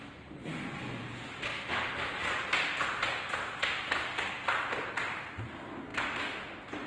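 A quick series of taps and knocks, about two a second, as a phone's LCD and touchscreen assembly is handled and pressed on a table.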